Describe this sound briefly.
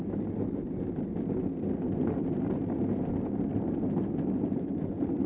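Downhill kart rolling fast down an asphalt track: a steady rumble of wheels on pavement, with rattling from the kart itself.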